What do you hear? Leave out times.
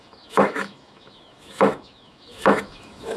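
Broad-bladed knife chopping a cucumber on a wooden cutting board.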